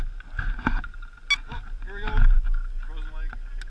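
Indistinct voices, with a low rumble like wind on the microphone and a faint steady high whine underneath; two sharp clicks in the first two seconds.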